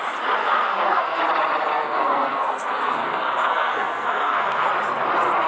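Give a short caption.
Aero L-39 Albatros jet trainer's turbofan engine during an aerobatic climb.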